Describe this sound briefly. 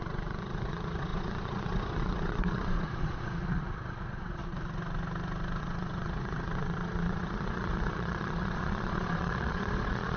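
Go-kart engine running close to the onboard camera, its pitch rising and falling repeatedly as the kart accelerates and slows for corners.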